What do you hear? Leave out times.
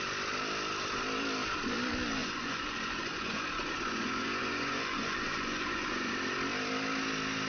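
Dirt bike engine running as it is ridden along a trail, the revs rising and falling with the throttle.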